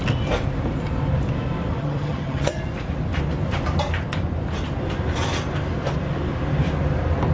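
Steel ladle stirring nihari broth in an aluminium pot, with repeated sharp clinks and scrapes against the pot as wheat-flour slurry is stirred in so it does not stick to the bottom. Under it runs a steady low rumble.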